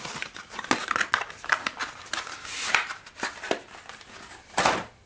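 Firework packs being handled and set down in a cardboard shipping carton: rustling and crinkling packaging with short clacks and scrapes, and one louder handling noise about five seconds in.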